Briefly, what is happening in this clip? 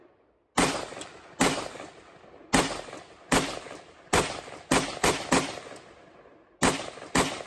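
Pump-action .22 rifle firing about twenty single shots, each a sharp crack with a short echoing tail.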